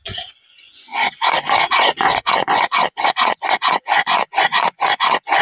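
A stone muller rubbed rapidly back and forth on a sil grinding slab, grinding cumin into a wet paste: an even rasping rhythm of about four to five strokes a second, starting about a second in.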